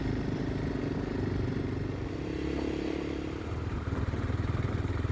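A vehicle engine running as it drives along, a steady low throbbing note that rises a little in the middle and then settles back.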